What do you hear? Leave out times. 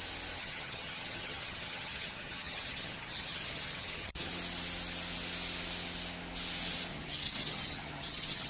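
Compressed-air paint spray gun hissing as clear coat is sprayed onto car body panels, with short louder spurts now and then over a steady low hum.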